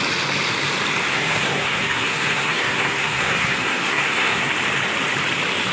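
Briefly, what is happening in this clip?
Garden fountains running: many small water jets splashing into shallow pools, a steady rush of water.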